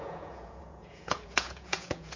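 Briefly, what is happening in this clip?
A deck of tarot cards being shuffled by hand: a soft sliding rustle.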